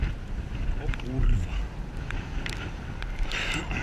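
A man's wordless grunts and breathy vocal sounds, the loudest about one and a half seconds in, amid close rustling of clothing and wet grass and a few sharp light clicks of handling the fishing gear.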